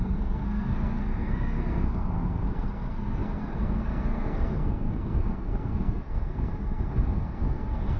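Ducati Multistrada V4S motorcycle under way: its V4 engine running beneath steady wind noise, the engine note rising slightly about half a second in.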